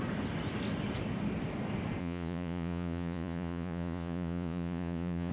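Steady rush of wind on the microphone, mixed with the wash of the sea.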